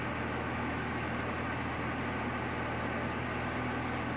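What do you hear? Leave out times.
Heavy diesel engine idling steadily, a constant low drone that stays at one speed throughout.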